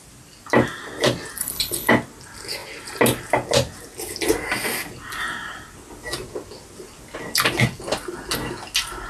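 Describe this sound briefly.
Scattered sharp clinks and clicks of scissors, a ladle and chopsticks against ceramic bowls of beef rib soup, with soft sloshing of broth between them.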